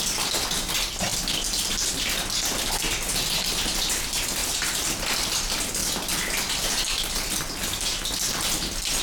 Unnamed Road, Kostanjevica na Krasu, Slovenia - Droplest in a cave
This was recorded in so called Russian cave. Recorded with MixPre II and LOM Uši Pro, AB Stereo Mic Technique, 50cm apart.
History:
RUSSIAN CAVE
There is a multitude of natural karst caves in the area of the Kras. During the time of the Isonzo Front, several of them were arranged by the caving-and-construction detachment of the Corps VII of the Austro-Hungarian Army to serve military purposes. One of the caves that was initially used for ammunition storage was subsequently called the Russian Cave, because later on, the Russian POWs were lodged in it. They had to live there in unbearable conditions.
According to the estimation of historians, about 40,000 Russian POWs, captured on the Eastern Front, were present during the First World War on the territory of present-day Slovenia. About 15,000-20,000 of them were confined on the broader area of the Kras.
23 January 2021, 12:33